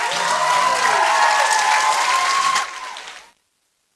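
Audience applauding, with voices cheering over the clapping; the sound cuts off suddenly about three and a half seconds in.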